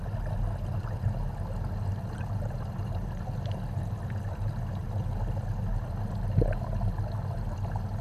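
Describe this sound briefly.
Aeration bubbles streaming up through a fish tank, heard from underwater: a steady, low rush of bubbling with a few faint ticks.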